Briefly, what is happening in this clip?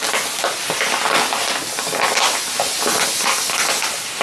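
Ballpoint pen tip scratching across paper as it draws: a steady dry scratchy hiss broken by many small irregular ticks.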